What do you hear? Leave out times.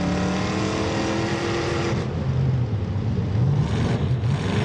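Demolition derby car engines revving up and dropping back over and over, several engines sounding at once.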